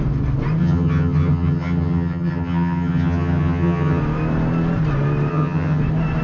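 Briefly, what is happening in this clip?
Rally car engine heard from inside the cockpit, driven hard on a special stage: the note climbs again and again under acceleration and drops back at each gear change or lift, over steady road and tyre noise.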